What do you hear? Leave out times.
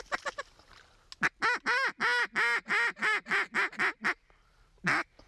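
Duck call blown in a series of quacks imitating a hen duck: quick bunches of short quacks.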